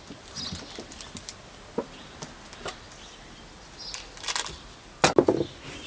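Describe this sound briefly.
Irregular knocks and clatters, a dozen or so.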